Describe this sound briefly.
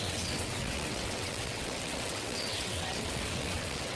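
Steady rain falling on leaves, with a few single drops standing out.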